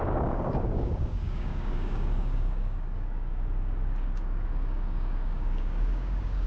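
Car driving slowly through a turn: a steady low rumble of engine and road noise, with a louder rush of noise that dies away about half a second in.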